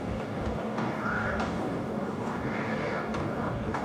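Two faint high squeals of court shoes on the badminton court mat, each rising and then falling in pitch, about a second and a half apart, with a few faint clicks between them.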